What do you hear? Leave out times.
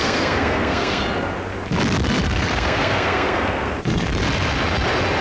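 Heavy artillery gun firing.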